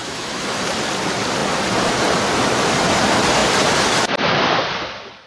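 Ocean surf: the rush of a breaking wave swells for about four seconds, then dies away near the end.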